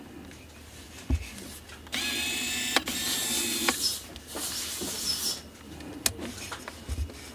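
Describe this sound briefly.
Handling noise from gloved hands on a Sigma 15mm fisheye lens mounted on a Canon DSLR: scattered small clicks and knocks.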